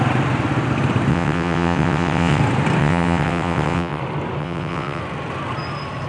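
Pickup truck engine running close by, a steady low rumble; about three and a half seconds in it cuts to quieter street traffic noise.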